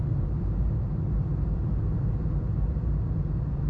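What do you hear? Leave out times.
Steady cabin noise of an Airbus A320 in descent: a constant low engine hum over rushing airflow, heard from a window seat over the wing.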